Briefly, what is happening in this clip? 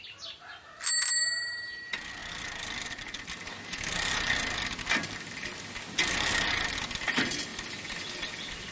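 A few short swishing noises.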